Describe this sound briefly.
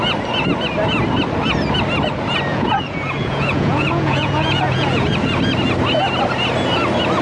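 A crowd of gulls calling constantly, many short, arched cries overlapping one another.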